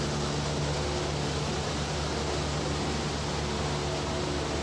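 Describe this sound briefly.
Road traffic passing on a busy highway.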